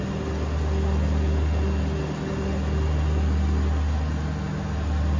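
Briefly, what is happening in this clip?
Homemade twin-engine light aircraft's engines running hard through the takeoff roll and climb-out, heard from inside the cockpit.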